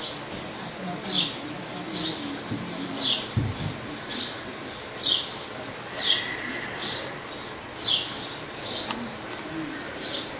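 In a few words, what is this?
bird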